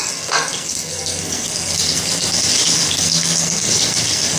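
Chicken kababs sizzling in shallow oil on a flat iron tawa over high heat, a steady frying hiss that grows a little louder about two seconds in. Two short clicks come in the first second.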